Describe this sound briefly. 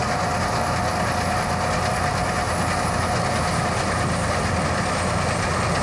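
New Holland 8080 combine harvester running steadily while cutting and threshing wheat.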